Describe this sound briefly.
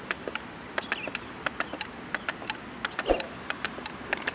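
Wooden walking dinosaur toy waddling down a sloping wooden board, its swinging wooden legs clacking on the board in a quick, irregular patter of light clicks.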